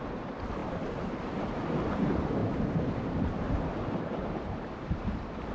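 Sea waves washing against a rocky shore, with wind buffeting the microphone: a steady rushing that swells a little and eases again.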